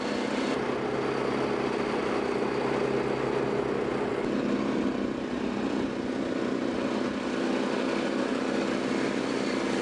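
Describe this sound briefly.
Lawn tractor's small engine running steadily, a continuous drone that holds its pitch.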